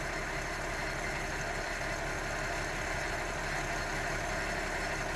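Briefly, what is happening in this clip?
A 1988 Ford L8000's six-cylinder turbo diesel engine running just after starting, heard close up at the open engine bay.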